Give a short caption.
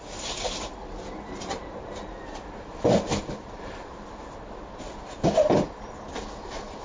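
Hands handling plastic tubs and pots on a potting bench.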